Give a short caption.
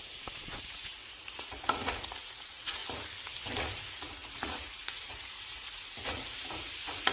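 Boiled potato pieces frying in oil in a kadhai, with a faint sizzle.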